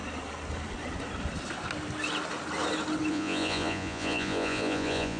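Axial Wraith RC rock crawler's electric motor and geared drivetrain whining steadily from about one and a half seconds in, with scattered clicks and knocks as it crawls over rock.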